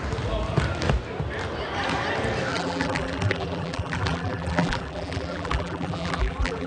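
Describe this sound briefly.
Indistinct voices and chatter echoing in a large gymnasium, with scattered short knocks and thuds on the hardwood floor.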